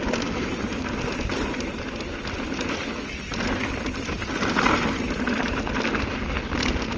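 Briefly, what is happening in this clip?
Mountain bike riding down a rocky trail: tyres rolling and clattering over rock, with many sharp knocks and rattles from the bike.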